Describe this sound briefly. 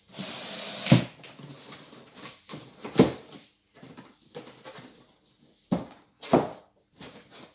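Corrugated cardboard being handled and slid together: rustling, rubbing and scraping of cardboard panels.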